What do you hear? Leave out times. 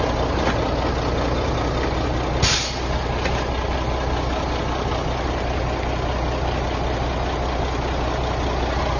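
Heavy truck engine idling steadily.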